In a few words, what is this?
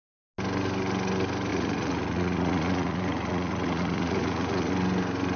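lawn mower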